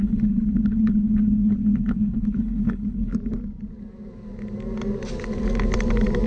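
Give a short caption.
A steady low rumble with frequent small knocks and rattles, as from a camera riding on something rolling over paving.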